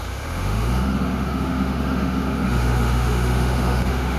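Diesel engine of a Swaraj 843 tractor revving up about half a second in, then running hard and steady, getting louder again near the middle. It is straining to pull the tractor out of mud.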